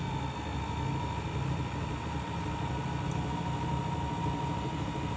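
Lidl Monsieur Cuisine Connect food processor's 800 W mixing motor running at speed 4: a steady low hum with a whine that edges up in pitch and then holds. It is the louder and less even-running of the two models compared.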